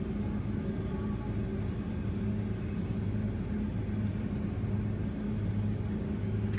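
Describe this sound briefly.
New Holland combine harvester running steadily with its unloading auger on, emptying soybeans into a grain wagon, heard from inside the cab as a steady drone. A few brief clicks stand out over it.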